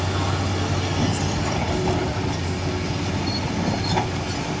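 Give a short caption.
Hydraulic excavator's diesel engine running steadily.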